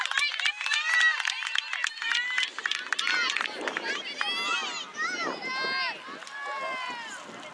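High-pitched voices of a soccer crowd and players shouting and cheering, with sharp hand claps through the first three and a half seconds. The calls thin out over the last few seconds.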